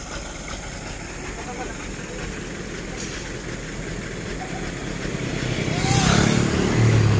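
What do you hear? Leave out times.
Truck engines idling with a steady low drone, with faint voices around.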